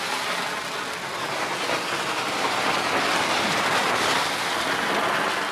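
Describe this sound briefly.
Handheld sparkler gun firework spraying sparks with a steady, loud hiss and fine crackling.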